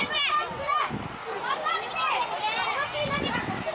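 Young children shouting and calling out on a football pitch, several high voices overlapping.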